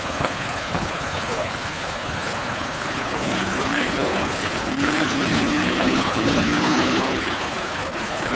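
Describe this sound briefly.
Land Rover four-wheel drive running slowly through a rocky creek, its engine mixed with a steady rush of water around the wheels.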